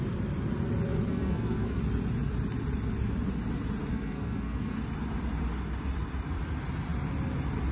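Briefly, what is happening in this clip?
Diesel engine of a MAN TGS 32.360 concrete mixer truck running steadily, heard up close.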